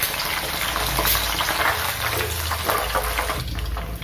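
Hot cooking oil sizzling and crackling in a frying pan as fried chicken pieces are lifted out, the sizzle thinning out near the end.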